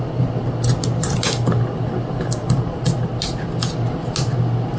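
Origami paper crinkling and crackling as fingers press and crease a squash fold, a scatter of short, faint crackles.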